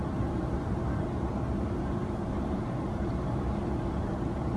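Steady low roar of an airliner cabin in flight, the engines and rushing air heard from a window seat, with a faint steady hum in it.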